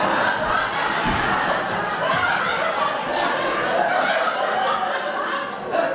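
Audience laughing and chuckling, a steady mix of many voices.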